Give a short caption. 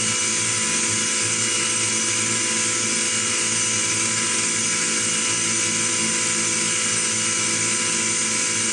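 CNC milling machine's end mill cutting a metal workpiece: a steady machine whine made of several fixed tones over an even hiss, unchanging throughout.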